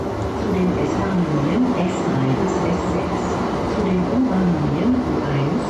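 Cabin noise of a Duewag Pt-type tram car in motion: a steady low rolling and running rumble, with a person's voice talking over it.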